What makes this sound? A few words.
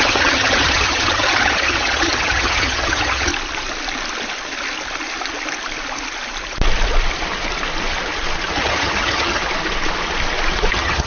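stream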